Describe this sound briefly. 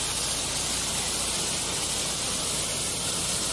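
High-pressure water jet hissing loudly and steadily from a sewer jetter's dredging nozzle, the engine-driven washer running on both engines (double mode), with a steady low hum underneath.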